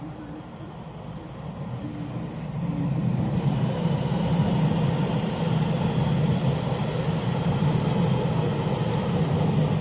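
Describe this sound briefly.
Taiwan Railways EMU3000 electric multiple unit sounding a short horn blast as it approaches.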